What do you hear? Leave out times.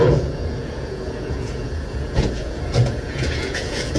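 Kitchen items being handled at the counter.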